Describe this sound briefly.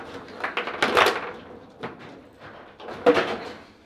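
Foosball table in play: the ball is struck and passed by the rod-mounted players, and the rods clack against the table. Irregular sharp knocks and rattles come in quick clusters, some much louder than others.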